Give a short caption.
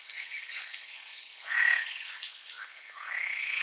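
Songbird chorus in spring woodland.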